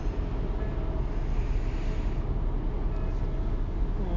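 Steady low rumble and wind noise on the open deck of a river cruise ship under way, the ship's running engine and the moving air blending into one continuous noise.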